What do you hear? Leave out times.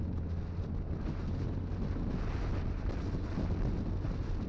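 Lifted two-wheel-drive Ford Econoline van's engine running with a steady low hum as it drives along a soft sand track, heavily buffeted by wind noise on the microphone.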